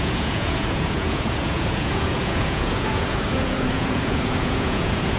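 Waterfall: a sheet of water pouring over a stone ledge into a churning pool, a steady, loud rush heard close up.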